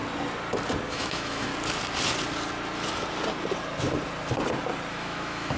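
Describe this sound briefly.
Cardboard box and plastic packaging rustling and scraping as a power polisher and its cord are lifted out, with scattered light knocks.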